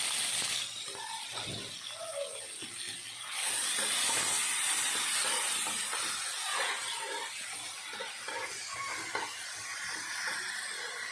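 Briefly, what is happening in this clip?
Red spice paste sizzling in hot oil in a nonstick wok.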